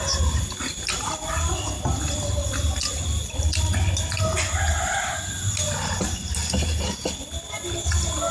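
Chickens clucking and a rooster crowing, over a low rumble, with scattered sharp clicks of chopsticks against a porcelain plate.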